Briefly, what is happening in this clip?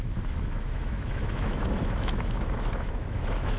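Steady wind rumble on the microphone of an electric mountain bike riding a trail, with frequent small clicks and knocks of the bike rattling over rough ground.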